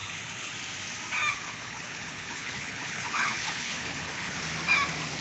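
An animal calling with short, repeated calls, one about every one and a half to two seconds, over a steady hiss of water.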